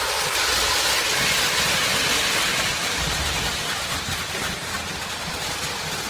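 Prewar Lionel O-gauge streamlined steam toy train running on tinplate three-rail track, giving a steady mechanical running noise of motor and wheels on the rails. It starts suddenly and eases off slightly about halfway through.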